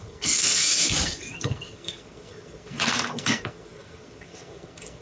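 Kitchen tap running briefly into the sink, a short rush of water lasting under a second, followed by a few light knocks about three seconds in as things are handled on the counter and in the cabinet.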